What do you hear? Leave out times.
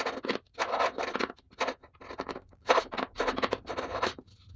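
Hand screwdriver turning the leveling screws of a plywood table saw insert to bring it level with the table.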